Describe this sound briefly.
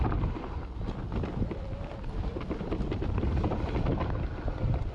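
Wind buffeting the camera microphone of a mountain bike riding a forest dirt trail, mixed with the tyres rumbling over the rough ground and the bike rattling. It is continuous and uneven, rising and dipping with speed.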